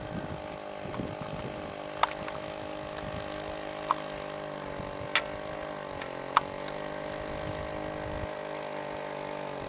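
Two-stroke weedwacker engine of a remote-controlled boat running steadily on the water, its pitch wavering slightly a couple of times. Four short sharp clicks sound over it.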